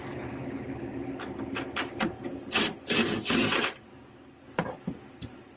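Cordless power driver running to back out a screw, with louder surges near the end as the screw lets go, then cutting off about three and a half seconds in. A few sharp clicks follow.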